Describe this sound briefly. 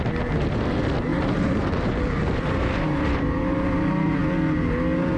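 Ski-Doo snowmobile engine running under steady throttle at speed, its pitch wavering a little, with wind on the microphone.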